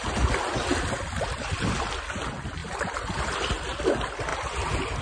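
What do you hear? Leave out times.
Wind buffeting the microphone with small waves lapping against a rocky lakeshore, in gusts that come and go.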